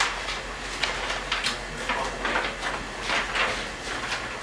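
Soft footsteps at a walking pace of about two a second, over a steady low hum.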